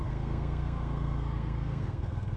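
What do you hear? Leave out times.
Motorcycle engine running steadily as the bike is ridden along a dirt footpath, heard from on the bike. The engine note rises and falls a little now and then.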